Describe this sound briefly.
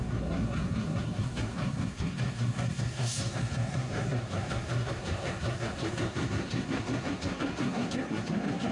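Steam locomotive No. 1630, a 2-10-0 Decapod, running past at speed.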